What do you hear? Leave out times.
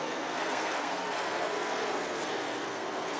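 Several 360 winged sprint cars racing, their V8 engines at high revs blending into one loud, steady engine noise whose pitch wavers up and down as the cars go through the turns.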